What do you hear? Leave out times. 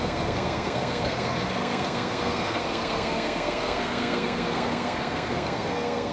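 A train running through the station.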